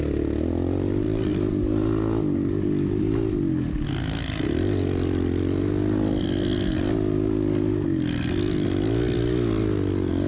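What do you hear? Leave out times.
Kawasaki KLX pit bike's small four-stroke single-cylinder engine, heard from on board while it is ridden along a dirt trail, revving up and dropping back over and over as the rider opens and closes the throttle.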